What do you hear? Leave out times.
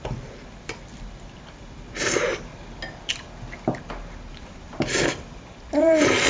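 Spoon-feeding a baby.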